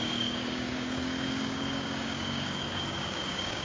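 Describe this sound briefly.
Farm tractor's diesel engine running as it drives a rear-mounted rotary sweeper brush that sweeps dust off the road.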